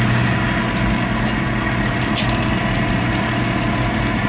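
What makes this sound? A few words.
oven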